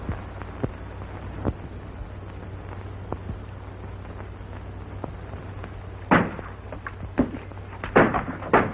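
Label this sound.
thrown stone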